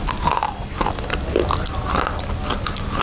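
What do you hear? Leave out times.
Close-mic biting and chewing of a stick of white chalk: a dense run of sharp crunches and snaps, with chewing between bites.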